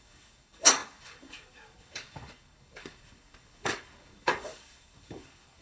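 Sharp cracks of golf clubs striking balls at other bays of a driving range: half a dozen at irregular intervals, the loudest about half a second in.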